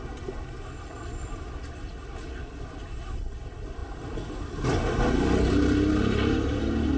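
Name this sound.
motor scooter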